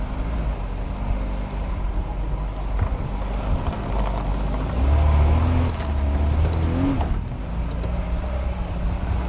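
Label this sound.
car engine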